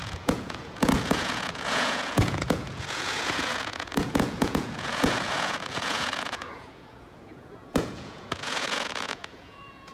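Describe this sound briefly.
Aerial fireworks bursting.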